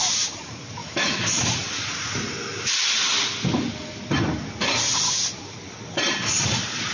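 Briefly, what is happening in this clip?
Plastic cup thermoforming machine running through its cycle.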